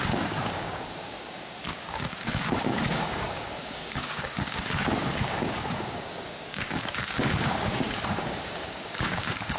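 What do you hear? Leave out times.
Bolognese-style fireworks battery firing.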